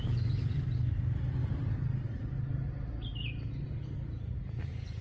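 A 250 cc ATV engine idling at the exhaust: a steady low rumble. A bird chirps a few short falling notes near the start and again about three seconds in.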